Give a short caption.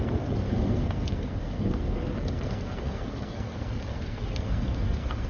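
Rain falling steadily.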